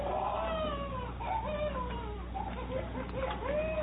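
A baby crying in a string of short, wavering wails that rise and fall in pitch, thin and muffled as on an old radio broadcast.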